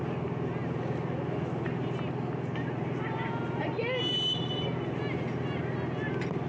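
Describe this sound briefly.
Players' voices shouting on an open soccer field over a steady low hum of outdoor noise.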